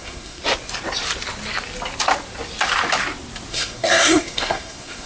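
Scattered light clicks and taps, with one short cough about four seconds in, the loudest sound.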